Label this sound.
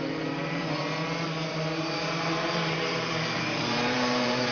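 minimoto engine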